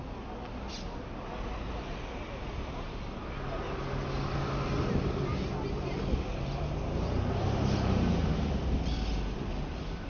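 Street traffic noise with a motor vehicle's engine passing on the road: its low rumble builds from about four seconds in, is loudest near eight seconds, then eases.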